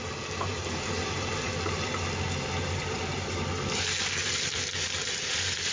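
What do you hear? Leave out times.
A frying pan of fried egg, salmon and leftover grilled meat sizzling with a splash of salted water added, steam-frying. The sizzle goes muffled as a glass lid covers the pan.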